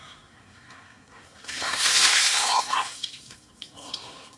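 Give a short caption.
A bucket of ice water poured over a man's head.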